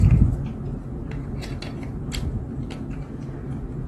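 Hard plastic parts of a battery-powered toy train locomotive being handled and snapped together: a dull bump at the start, then a series of sharp, separate plastic clicks.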